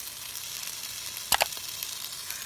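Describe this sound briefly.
Chicken breasts sizzling on an electric contact grill: a steady, crackling hiss, with two sharp clicks along the way.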